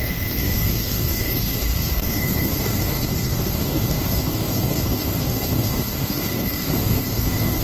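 Helicopter engine and rotor running steadily, heard on board: a loud, even drone heavy in the low end with a faint steady whine over it.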